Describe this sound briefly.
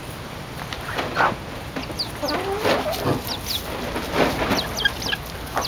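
Chickens clucking, with many short, high chirps that drop in pitch scattered through.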